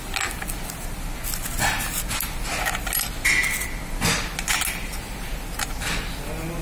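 Irregular light clicks and taps of hand work on a power tiller's recoil starter parts, with a brief squeak about three and a half seconds in.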